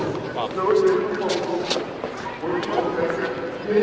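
Indistinct chatter of several people talking over one another, with a few short clicks or knocks among the voices.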